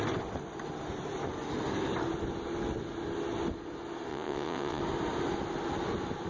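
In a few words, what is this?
track loader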